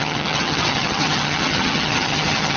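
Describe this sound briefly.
Vertical band sawmill running steadily as its band blade saws a large log lengthwise, an even, unbroken noise.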